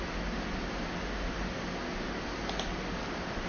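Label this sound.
computer mouse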